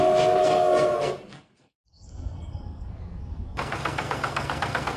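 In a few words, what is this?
steam train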